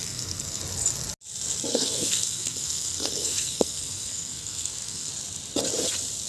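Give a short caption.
Penne pasta and vegetable sauce sizzling in a steel pot while a ladle stirs it.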